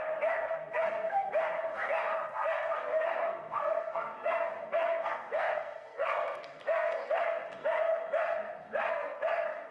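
A dog barking loudly and repeatedly at an even pace, about two barks a second, every bark on the same pitch.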